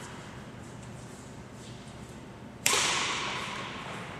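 A badminton racket striking a shuttlecock once, about two and a half seconds in: a sharp crack that rings on in the sports hall's echo.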